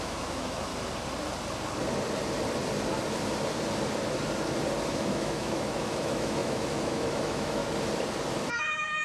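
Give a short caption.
Water gushing hard out of a tanker truck's rear outlet into a flooded street, a steady rush.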